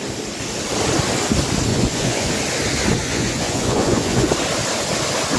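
Waterfall crashing onto rocks at its foot: a steady, heavy rush of falling water, growing louder about half a second in.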